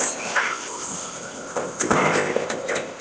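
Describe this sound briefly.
Crown stand-up reach truck driving, its mast and forks rattling and clanking.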